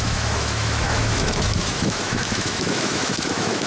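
Pear tree leaves and twigs rustling and crackling as pears are pulled from the branches, with a low rumble underneath that stops about one and a half seconds in.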